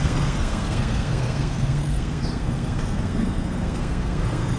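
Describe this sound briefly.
Busy street traffic.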